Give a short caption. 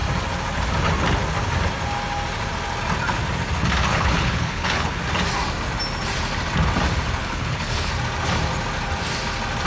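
Peterbilt 520 garbage truck with a Labrie Automizer automated side-loader running as it draws up to a curbside cart, with high squeals as it stops and air-brake hisses. While it stands at the cart, its engine runs under load and several loud bangs and hisses sound as the lifting arm grabs, dumps and sets the cart back down.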